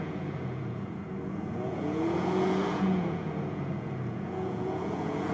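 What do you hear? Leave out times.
UAZ Patriot engine revving hard and easing off again and again.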